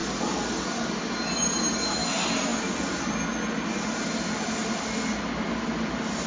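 Tobu 100 series Spacia electric limited express at the platform, a steady hum and low rumble of the train that does not change.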